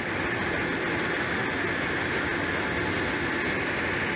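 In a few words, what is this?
jet engine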